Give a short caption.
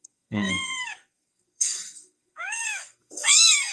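Very young tabby kittens mewing.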